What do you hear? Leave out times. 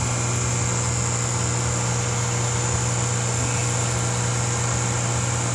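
Steady hum and whir of running aquarium equipment, filter pumps and air pumps, with a constant deep hum tone under a light hiss.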